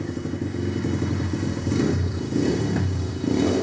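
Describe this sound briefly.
Rusi KRY 150 dirt bike engine running through a freshly fitted Norifumi Rocket 4 aftermarket exhaust. It settles from a rev into a steady idle.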